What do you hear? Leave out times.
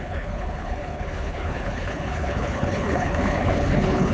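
SSR grain train.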